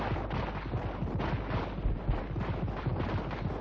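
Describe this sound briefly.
Sustained gunfire: many shots overlapping without pause, over a steady low hum.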